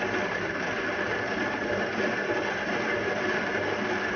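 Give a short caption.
Lyn Weber HG-1 hand grinder's 83 mm Mazzer conical burrs grinding coffee beans at a fine setting, one turn clockwise from the zero point.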